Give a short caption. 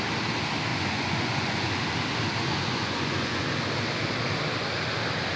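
Small waterfall and shallow stream rushing steadily over rocks.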